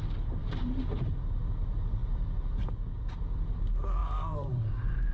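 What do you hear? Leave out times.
Steady, loud low rumble of road and engine noise inside a car's cabin while driving on snow-covered roads.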